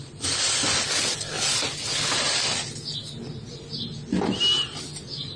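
Handling noise from hands moving around a toner cartridge on a wooden table: a couple of seconds of rustling and rubbing with a few clicks, then a sharp knock about four seconds in.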